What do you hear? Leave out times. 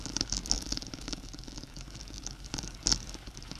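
Bicycle riding over a dirt and gravel trail: tyres crunching on loose stones, with the bike and its mounted camera rattling over bumps.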